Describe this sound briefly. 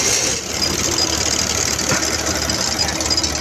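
Engine-driven brick-making machine running steadily, the engine and its chain and belt drive turning as the clay column is pushed out along the conveyor.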